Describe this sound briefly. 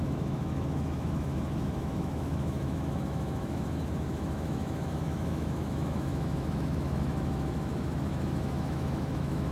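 Helicopter engine and rotor running steadily in flight, a constant low drone with no change in pitch or level.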